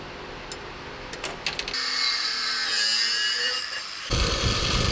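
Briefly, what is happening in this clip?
A power tool working a small metal part, in runs.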